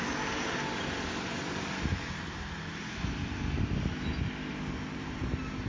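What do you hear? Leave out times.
SES utility vehicle driving off, its engine and tyres humming as it pulls away down the road and recedes. Wind buffets the microphone throughout.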